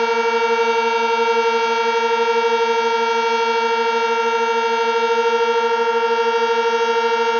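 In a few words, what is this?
tornado siren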